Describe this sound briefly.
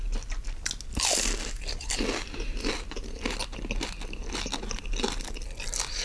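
Close-miked eating: a person biting and chewing fried food, many short crunchy sounds in an uneven stream.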